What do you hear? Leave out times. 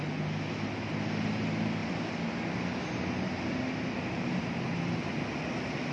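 Diesel engines of terminal tractors running steadily.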